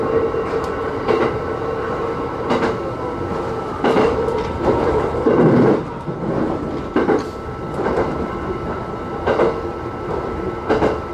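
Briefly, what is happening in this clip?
E129 series electric train running at speed, heard from inside the cab.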